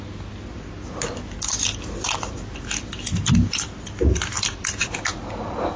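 Small plastic deer night light being handled: a string of light clicks and taps as its battery cap on the head is fitted and twisted, starting about a second in, with a couple of dull knocks midway.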